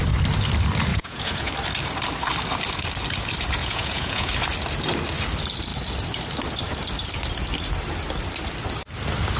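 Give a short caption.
Eggs frying in hot oil in a wok over a wood fire, a steady sizzle with many small spitting pops.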